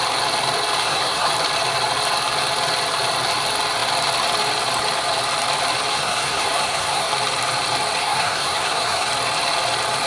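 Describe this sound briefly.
Fly cutter in a PM25MV milling machine's spindle, turning at about 1200 RPM and taking a steady cut across a metal workpiece. A continuous, even cutting and scraping noise over the hum of the running spindle.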